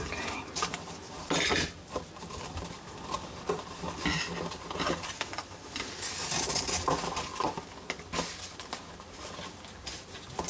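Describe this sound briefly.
Hands handling a paper cube box and wrapping satin ribbon around it.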